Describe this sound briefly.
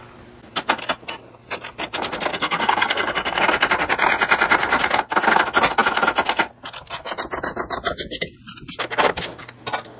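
Hand socket ratchet clicking fast as nuts are run down onto half-inch bolts, drawing a steel frame patch plate tight against a truck frame.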